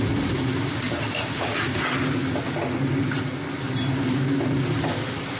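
Sev frying in hot oil in a metal kadhai with a steady sizzle over a low hum. A metal spatula scrapes and taps against the pan a few times about one to two seconds in, and once more near four seconds, as the noodles are turned.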